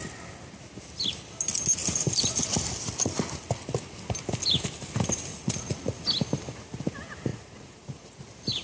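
Hoofbeats of a horse moving past over the field: a run of dull, uneven thuds, several a second, starting about a second in and fading out near the end, with short high bird chirps above them.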